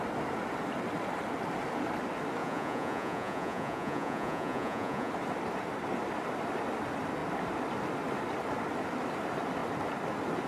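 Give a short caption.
Shallow rocky stream rushing steadily over boulders in small white-water rapids.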